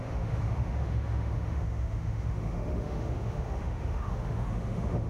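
A steady, deep mechanical rumble with faint distant voices over it.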